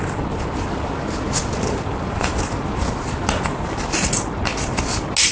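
A plastic spatula scraping cream makeup out of a plastic heart-shaped compact: light scratching with scattered small clicks, the loudest click near the end.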